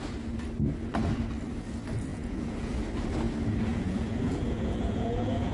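Steady low running rumble inside a Cologne Stadtbahn light-rail car, with two sharp knocks about half a second in. Near the end a faint rising whine comes in as the car speeds up.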